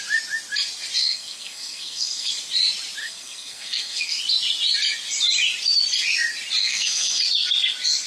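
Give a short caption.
Weaver birds chirping and chattering in quick, high-pitched calls and trills, with several sharp clicks scattered through.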